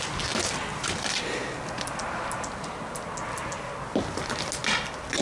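Footsteps crunching and scuffing irregularly on gravel and concrete, with a couple of louder knocks about three and a half and four and a half seconds in.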